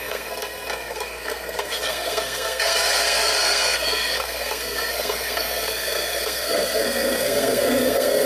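Gauge 1 live-steam model of a DB class 01.10 locomotive running on a roller stand: a steady hiss with rattling from the turning wheels and rods, getting louder in the second half.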